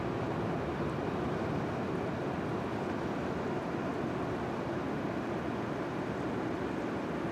Vauville, France - Waves at Vauville
Waves at Vauville… (Zoom H6)